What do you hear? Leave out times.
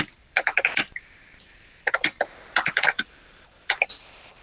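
Typing on a computer keyboard: quick runs of keystrokes in short bursts with brief pauses between them, picked up by a video-call microphone.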